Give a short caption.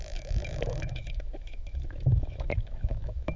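Underwater sound of a speargun being handled and reloaded.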